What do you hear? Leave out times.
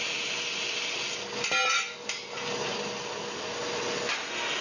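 An Ellis 1600 metal-cutting bandsaw and an older small bandsaw cutting steel stock: the blade screeches steadily over the motor hum, and the sound changes as one cut ends and the next begins.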